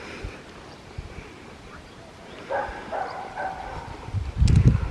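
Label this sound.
dog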